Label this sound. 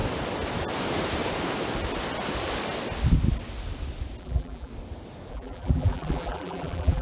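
ocean waves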